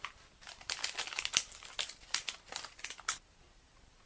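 Small shiny plastic component bag crinkling and crackling as it is handled and opened by hand, in a quick irregular run of crackles that stops shortly before the end.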